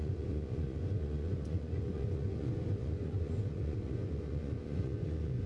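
Boeing 737-800 cabin noise in the climb after takeoff: the CFM56-7B jet engines' steady drone, with a deep rumble under a constant hum.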